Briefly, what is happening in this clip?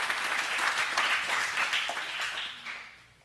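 Congregation applauding.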